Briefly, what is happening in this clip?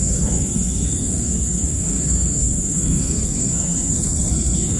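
Insects buzzing steadily at one high pitch, a continuous drone that does not change.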